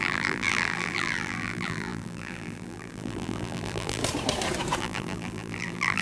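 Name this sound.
birds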